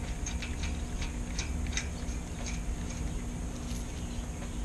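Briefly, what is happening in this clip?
Small metal clicks and rattles of a mortise lock body and its hardware being handled and fitted into a steel gate.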